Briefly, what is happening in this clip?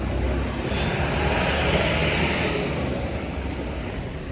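Street traffic: cars passing close by over a steady low rumble.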